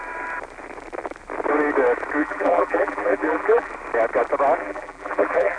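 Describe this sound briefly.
Voices talking over a narrow-band space-to-ground radio link, with hiss: spacewalk radio chatter from the astronauts.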